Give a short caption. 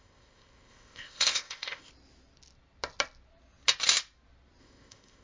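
Small metal objects, a key and lockpicking tools, clinking against a hard tabletop as they are picked up and set down.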